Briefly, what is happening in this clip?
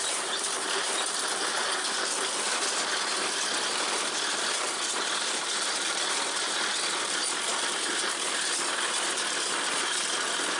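Tractor engine running under load while pulling a small square hay baler, with the baler's mechanism clattering steadily.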